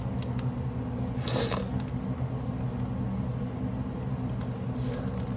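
Steady low background hum, with a few faint clicks and a short rustle a little under one and a half seconds in as a small handheld MP3 player is handled.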